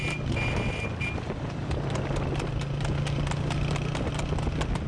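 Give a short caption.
A harnessed cart horse's hooves clip-clopping fast and evenly on an asphalt road as it trots, over a steady low hum.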